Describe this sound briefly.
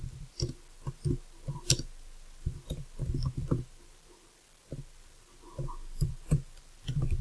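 Typing on a computer keyboard.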